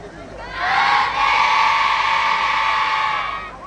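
Yosakoi dancers, a large group of young voices, shouting one long held call in unison, starting about a second in and fading out just before the end.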